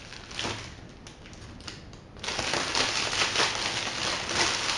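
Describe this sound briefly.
Foil wrapping of a chocolate Easter egg being pulled open and crinkled by hand.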